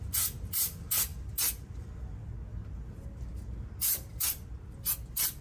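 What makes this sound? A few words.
aerosol spray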